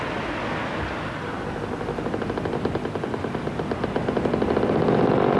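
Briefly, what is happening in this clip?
Engine of an old small motorcycle approaching.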